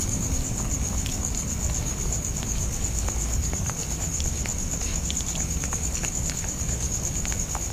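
Ginger kitten eating rice, with faint small scattered clicks of chewing and mouthing food, over a steady high-pitched insect chirring.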